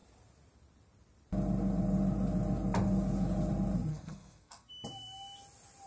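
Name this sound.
dental vibrator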